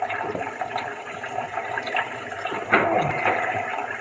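Water running steadily from a kitchen tap into the sink as a raw turkey is handled under it, with small clicks and a light knock about three seconds in.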